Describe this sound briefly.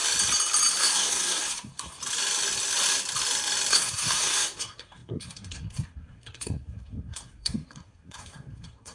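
Hand-operated chain hoist clattering and ratcheting as its hand chain is pulled hand over hand, lifting an engine clear of a car.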